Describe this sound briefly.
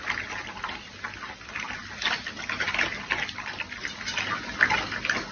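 Two dogs eating dry kibble from bowls: faint, irregular crunching and small clicks of food against the bowls.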